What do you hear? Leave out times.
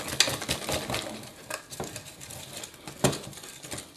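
A whisk beating thick chocolate cupcake batter in a bowl: a fast, uneven run of ticking and scraping strokes against the bowl as the flour is worked in.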